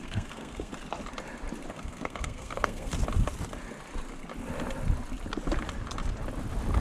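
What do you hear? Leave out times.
Mountain bike rolling over rough dirt and stony ground: tyre noise with a constant scatter of sharp clicks and rattles over a low rumble.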